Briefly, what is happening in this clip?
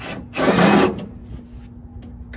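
A cordless drill runs in short spurts, backing bolts out of a pickup bed's sidewall. Loud clatters of metal parts and tools are set down or dropped on the bed in between.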